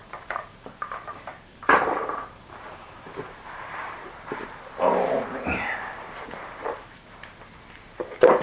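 Scattered knocks, clatter and rustling from handling tools and shifting about on a wooden floor beside a bicycle on a trainer. A sharp click, the loudest sound, comes about eight seconds in, as a small red tool case is handled.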